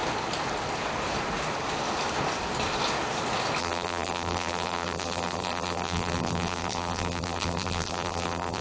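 Steady rain with many scattered drops ticking sharply.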